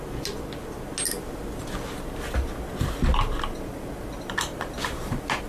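Irregular light clicks and taps of hands handling the plastic chassis of a Traxxas Slash RC truck and a small hex driver, with one louder knock about three seconds in.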